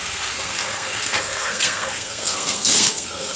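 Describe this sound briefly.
Rain-style overhead shower head running steadily, its spray falling on a person's head and the tiled floor.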